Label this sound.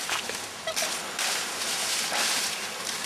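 machete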